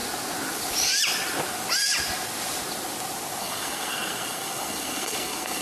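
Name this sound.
owl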